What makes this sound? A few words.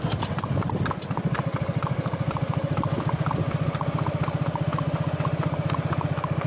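horse hooves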